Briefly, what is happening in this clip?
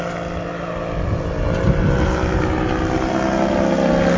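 Kolb ultralight's engine and propeller droning as the plane flies past.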